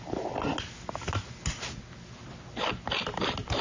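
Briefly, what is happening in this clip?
Fingers tapping and handling the recording device right at its microphone: a run of sharp clicks and knocks.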